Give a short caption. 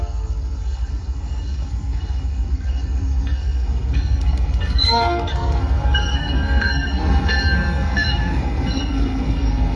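A diesel-led passenger train passing.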